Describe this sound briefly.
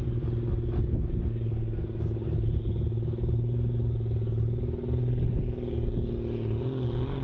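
John Deere 4240S tractor's diesel engine running hard under load while pulling a sled.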